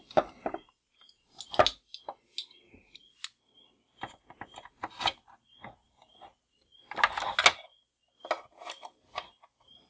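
Hard plastic parts of a 1988 G.I. Joe Cobra BUGG toy vehicle clicking and knocking as hands pry at and spread the tabs holding a wheel, which wiggle without coming free. The clicks are scattered, with a louder one about one and a half seconds in and a tight cluster of knocks around six and a half seconds in.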